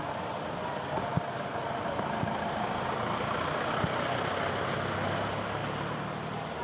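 Heavy rain pouring steadily, with a vehicle engine running under it and a few short knocks.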